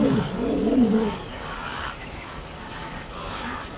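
Lion roaring: two calls that rise and fall in pitch in the first second and a half, then only faint background.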